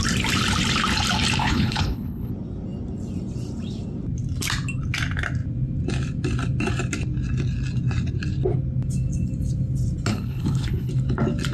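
Warm milk poured from a glass measuring jug into a glass mixing bowl, a steady splashing hiss for about two seconds. Then scattered clinks and taps of small ramekins and a wooden spoon against the glass bowl as ingredients go in and are stirred, with a second short pour near the end, over a low steady hum.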